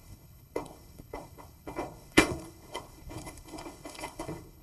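Scattered small metallic clicks and taps as a 1/4-inch nut driver drives screws into a clothes dryer's sheet-metal front panel from behind. One sharper knock comes about two and a half seconds in, followed by a run of light ticks.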